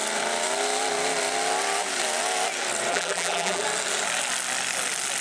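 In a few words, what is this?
car engine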